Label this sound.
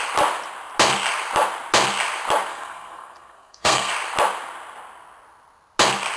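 rifle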